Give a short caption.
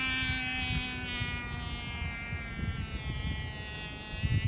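Cox .049 Tee Dee two-stroke glow engine running flat out on a small model airplane in flight: a high, buzzing whine. Its pitch slowly rises and falls in waves as the plane moves overhead.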